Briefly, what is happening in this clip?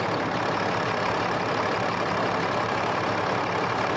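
Cummins turbo-diesel engine idling steadily, warmed up, with its oil filler cap off for a blow-by check. There is no blow-by at all coming out of the filler.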